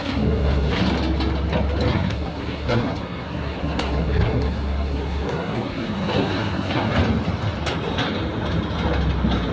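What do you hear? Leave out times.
Heavy diesel machinery running steadily: a Hitachi excavator and dump truck engines at work, with frequent clanks and knocks.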